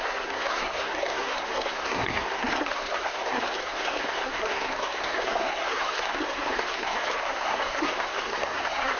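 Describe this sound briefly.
Shallow river running over pebbles, a steady soft rippling of water, with a few small clicks scattered through it.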